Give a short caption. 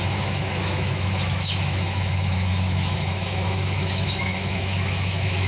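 Steady low engine drone of a rice combine harvester working the field.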